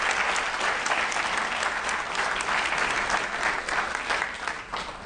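Audience applauding, a dense patter of many hands clapping that tapers off near the end.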